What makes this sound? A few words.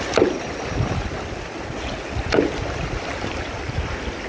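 sledgehammer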